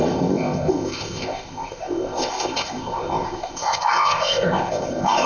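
A young child's high-pitched voice calling out and falling in pitch at the start, then quiet voices in the background with a few brief clicks.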